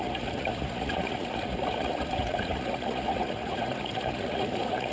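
Small waves lapping and gurgling against the side of a canoe in a steady, muffled wash, with a few light slaps against the hull.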